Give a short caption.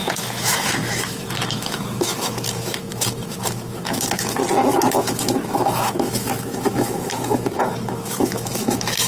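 Origami paper being folded and pressed flat by hand: irregular rustling, crinkling and crackling of paper.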